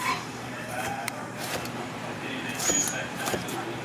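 Chef's knife slicing a scotch bonnet pepper, the blade clicking sharply against the cutting board several times at an uneven pace.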